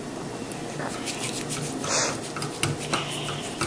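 Wire whisk stirring thick condensed-milk and egg-yolk pie filling in a mixing bowl: faint, irregular light clicks of the wires against the bowl, starting about a second in.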